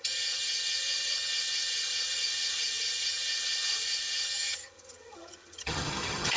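Milling machine spindle driving a twist drill into a metal plate: a steady high whine that stops about four and a half seconds in, the motor's lower hum dropping in pitch as it winds down. Near the end a louder rough noise with a few sharp metallic clinks.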